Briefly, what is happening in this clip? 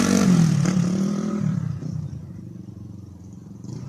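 1970 Honda CB350's air-cooled parallel-twin engine pulling away under throttle.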